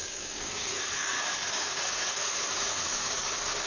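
Butter sizzling in a very hot stainless steel pan, a steady hiss that grows a little louder about a second in; the pan is hot enough that the butter dances and smokes.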